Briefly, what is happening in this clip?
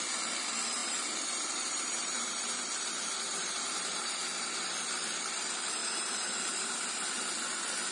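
Corded 900-watt circular saw with a 7-1/4 inch, 60-tooth Bosch blade, running at a steady loud pitch while it cuts lengthwise along a thick 2-inch wooden beam.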